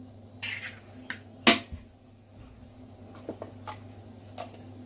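Kitchen handling sounds: an egg's shell pulled apart over a glass bowl of flour with a few soft clicks, one sharp knock about one and a half seconds in, then light taps as a plastic salt container is picked up. A steady low hum runs underneath.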